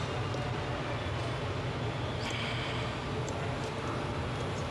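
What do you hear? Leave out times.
Hot air rework station blowing a steady rush of air onto the board to desolder a small SMD capacitor, with a few light ticks.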